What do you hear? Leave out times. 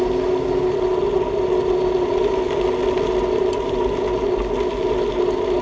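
Bicycle rolling steadily on asphalt, heard from a handlebar-mounted camera: a continuous whir and road rumble with wind buffeting the microphone.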